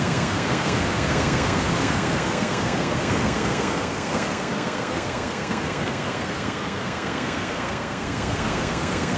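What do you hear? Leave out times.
Ocean surf breaking and washing over rocks, a steady rushing wash.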